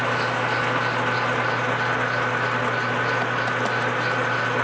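Metal lathe running steadily under power feed, a steady high whine over a low hum, as a single-point tool takes a turning cut along a spinning steel workpiece.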